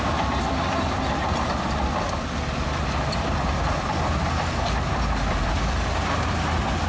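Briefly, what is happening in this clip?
Heavy diesel earthmoving machinery running steadily under load.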